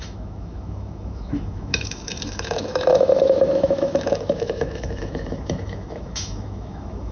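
Liquid poured into a glass for about three seconds, starting about one and a half seconds in, with a few light clinks and knocks around it.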